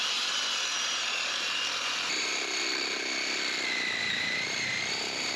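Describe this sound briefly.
A machine running steadily, with a high whine that drifts slightly up and down in pitch.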